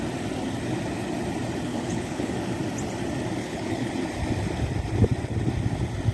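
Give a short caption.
Creek water rushing steadily over a small rock-ledge waterfall and shallow riffles across flat bedrock.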